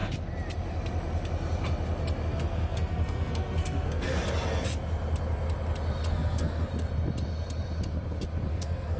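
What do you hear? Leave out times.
EMD SW1500 switcher and GP40 diesel-electric locomotives rolling slowly past at low throttle, their 645 diesel engines giving a steady low rumble.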